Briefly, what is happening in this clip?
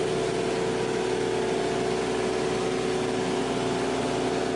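Ice plant refrigeration machinery, electric motors and compressors, running steadily: a loud, constant machine hum with a held mid-pitched drone.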